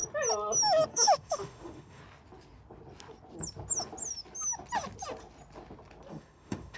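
Belgian Malinois puppies whining: short, bending high-pitched cries, a burst in the first second and a half and another around four to five seconds in.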